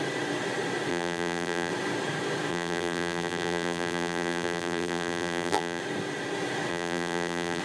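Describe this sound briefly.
Butter and hot sauce sizzling gently in a frying pan on an induction hob, over the hob's steady fan hum with a thin whine. A few short clicks and taps as seasoning is shaken in.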